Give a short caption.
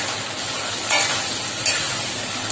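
Potatoes, onions and a ginger-garlic-tomato-chilli paste sizzling in hot oil in an aluminium kadai while a metal spatula stirs them.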